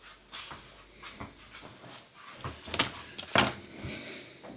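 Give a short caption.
Handling noise on a tabletop.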